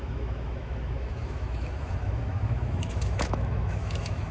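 Diesel truck engine idling with a steady low rumble, with a few light metallic clicks and rattles about three seconds in and again near the end.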